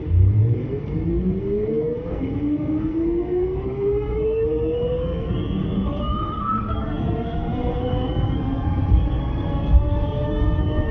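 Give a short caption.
Siemens VAL 208 rubber-tyred metro standing with a steady equipment hum.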